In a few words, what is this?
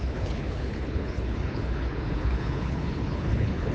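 wind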